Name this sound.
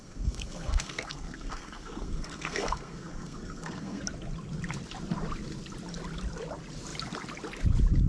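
wind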